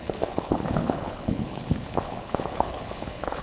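Ground fountain firework spraying sparks: a steady hiss with scattered, irregular crackling pops.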